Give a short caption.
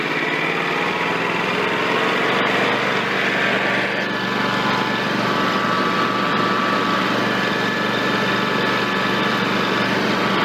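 Kawasaki engine running at raised throttle.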